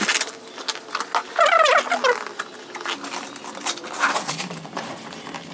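Fingernails scratching and picking at packing tape on a cardboard parcel: a string of short scrapes and ticks, with one sharp click about a second in. A brief wavering vocal sound comes around one and a half seconds in.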